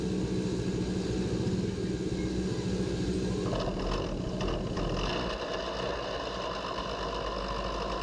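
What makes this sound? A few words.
kart engine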